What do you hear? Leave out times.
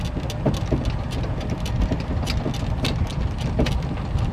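A small utility vehicle's engine running steadily as it drives over rough ground, with frequent rattles, clicks and crunches from the body and tyres.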